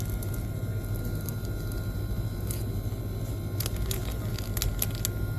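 Steady low hum of shop background noise with a faint steady high tone, and a scattering of short crackles from plastic product packaging being handled, most of them in the last second or two.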